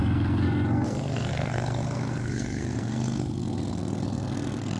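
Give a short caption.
Motorcycle engines running and accelerating on a winding road, their pitch gliding up and down. The sound changes abruptly several times, as clips are cut together.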